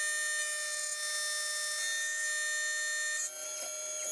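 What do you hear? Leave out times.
Xhorse Dolphin XP005 key cutting machine milling a HON66 Honda key blade with its 2.5 mm cutter: a loud, high-pitched whine made of several steady tones.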